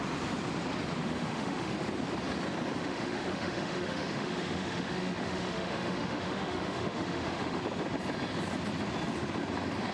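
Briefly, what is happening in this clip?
Freight cars of a BNSF manifest train (auto-racks, gondolas and tank cars) rolling past close by. The steel wheels clack over the rail in a steady, loud rumble and rattle that does not let up.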